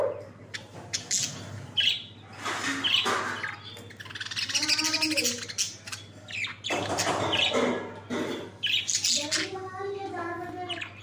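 Budgerigars chirping in the cage: a string of short, high chirps with longer, pitched calls around the middle and again near the end.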